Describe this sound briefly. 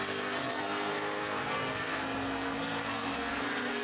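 GT race car engines passing through a corner, several at once, their pitch rising and falling as the cars slow and accelerate.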